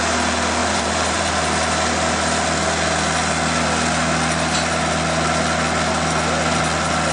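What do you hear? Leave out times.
TimberKing 2000 portable band sawmill's engine running steadily.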